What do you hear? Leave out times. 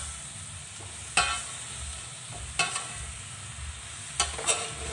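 Vegetables and chicken sautéing in a stainless steel pan: a steady sizzle.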